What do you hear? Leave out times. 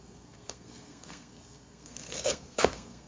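Kitchen knife forced through a dense, tightly packed head of green cabbage.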